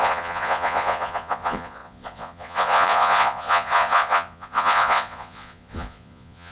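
Plastic toy fruit and vegetable pieces clattering against each other and the wooden crate as the crate is handled, in two spells of rapid clicking, followed by a single low knock about five and a half seconds in.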